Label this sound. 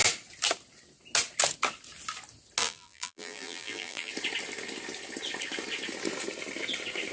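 campfire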